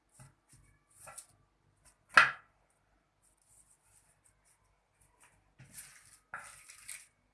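A kitchen knife cutting lettuce on a wooden cutting board: scattered light cuts and scrapes, with one loud short sound about two seconds in and a longer stretch of crisp cutting near the end.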